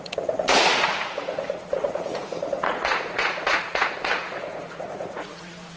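Gunfire in a firefight: one loud shot about half a second in that echoes away, then a rapid run of about six shots between two and a half and four seconds in.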